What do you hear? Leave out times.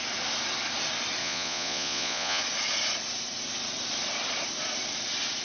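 Densin high-pressure washer jet spraying water onto metal racks: a loud, steady hiss with small swells as the nozzle moves over the metal.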